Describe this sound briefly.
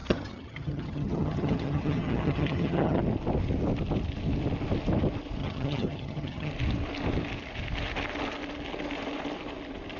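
Wind buffeting the microphone and mountain bike tyres running over a dirt trail at speed, with knocks and rattles over bumps and jumps.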